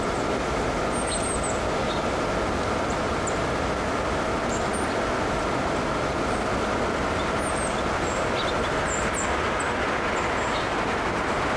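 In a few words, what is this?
birds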